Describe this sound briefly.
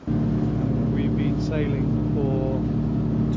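Water rushing along a sailing yacht's hull under sail, with wind on the microphone.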